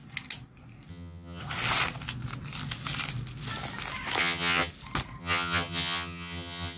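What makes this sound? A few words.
plastic packaging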